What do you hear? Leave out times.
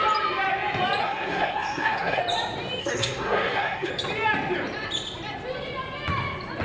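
A basketball dribbling on a hardwood gym floor during live play, with sharp bounces heard among indistinct voices of players and spectators calling out throughout.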